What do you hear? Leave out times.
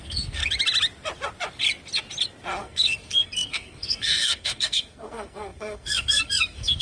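Javan myna singing: a fast, varied string of clicks, chattering notes and whistles that glide up and down in pitch.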